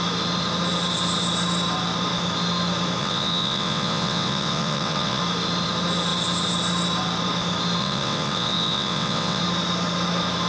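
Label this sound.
hum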